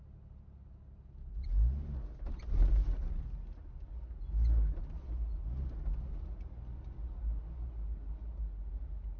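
Car engine running quietly, then from about one and a half seconds in revving up in several swells and carrying on running louder.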